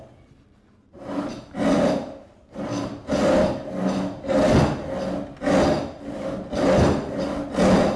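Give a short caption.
Roubo-style frame saw resawing a small block of walnut by hand.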